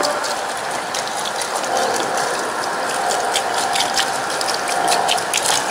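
Water poured from a plastic bottle, trickling and pattering onto a carp lying in a padded unhooking cradle to wet it, with many small splashes and drips.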